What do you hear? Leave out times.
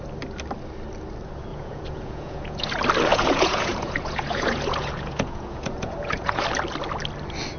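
Canoe paddle strokes through river water.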